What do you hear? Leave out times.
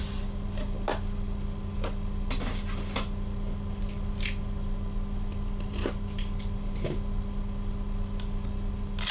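Plastic shrink-wrap being torn and crinkled off a sealed trading-card box by gloved hands.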